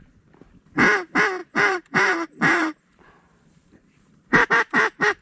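Hand-held duck call blown to bring circling ducks back to the decoys: a short rapid chatter at the start, then a run of five drawn-out quacks about half a second in, and six quicker quacks near the end.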